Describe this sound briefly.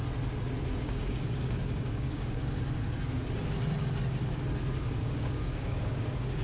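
Combine harvester running steadily while harvesting: a constant low engine drone with the threshing machinery's hum, even in pitch and level throughout.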